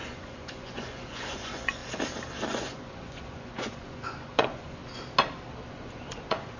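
Cutlery clinking against dishes during a meal: several sharp, separate clinks spread a second or so apart over a low room hum.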